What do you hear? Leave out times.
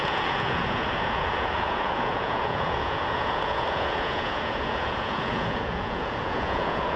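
Escaping natural gas burning as a tall jet of flame: a loud, steady rushing noise that does not let up.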